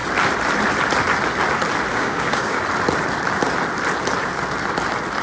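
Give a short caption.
Audience applauding.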